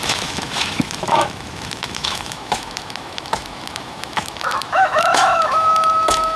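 A rooster crows once, starting about four and a half seconds in: a short rising opening, then a long held note of about two and a half seconds. Scattered light clicks and rustles of handling run throughout.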